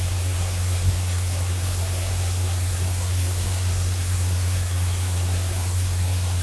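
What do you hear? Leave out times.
Steady, loud low hum under an even hiss, unchanging throughout.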